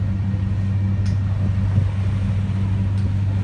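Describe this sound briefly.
Steady low drone of a ship's engine, a constant hum under the rush of churning wake water.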